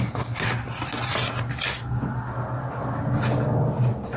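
Handling noise: scattered light clicks and rustles as the phone and papers are moved and the phone is set down, then a soft hiss, over a steady low hum.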